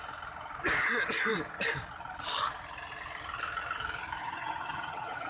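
A person coughing four times in quick succession, starting about a second in, over the steady running of a tractor engine. A single sharp click follows near the middle.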